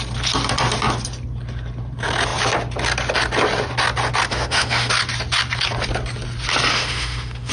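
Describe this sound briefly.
Small scissors cutting through construction paper in runs of crisp snips with short pauses between, along with the paper being moved and rustled on the table.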